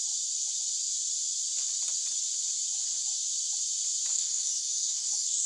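Steady, high-pitched insect chirring throughout. Beneath it come a few faint clicks and rustles of bamboo strips being threaded into a woven chicken basket.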